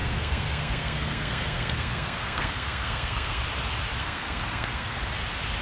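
Steady rushing of water pouring over a concrete spillway weir, with a low rumble underneath.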